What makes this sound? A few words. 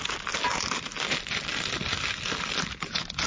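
plastic bag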